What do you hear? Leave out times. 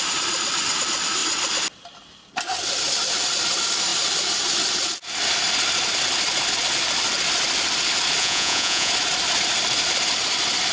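Milling machine running with a small end mill cutting into a bronze cylinder end cover.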